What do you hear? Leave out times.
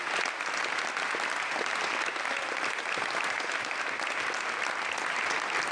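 Audience applauding.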